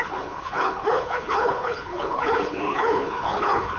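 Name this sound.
dog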